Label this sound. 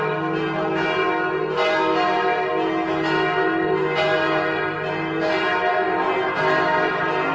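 church bell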